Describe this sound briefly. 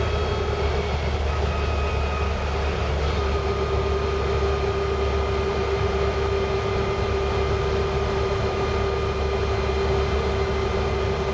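Land Rover Series 3 on the move, heard from inside the cab: engine and freshly rebuilt drivetrain running steadily with a constant whine over the road noise.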